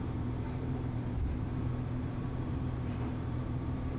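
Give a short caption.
Cabin sound of a diesel railcar running along the line.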